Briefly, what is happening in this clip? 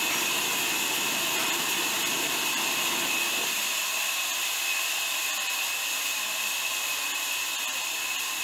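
Horizontal band sawmill running and sawing through a large log, a loud steady mechanical noise with a high whine.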